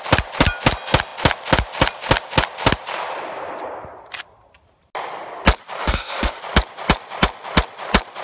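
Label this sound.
pistol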